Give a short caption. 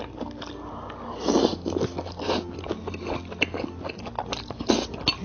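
Close-mic chewing of a fried egg with a crisp-fried white: wet mouth sounds with many small crunches.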